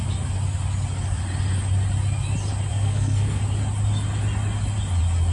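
Low steady mechanical hum that steps down slightly in pitch about four and a half seconds in, with a faint thin high whine running above it.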